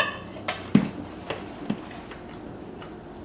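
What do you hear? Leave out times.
Close-up chewing of soft pasta with small wet mouth clicks.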